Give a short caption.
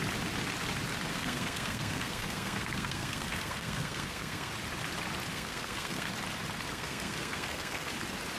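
Steady rain falling.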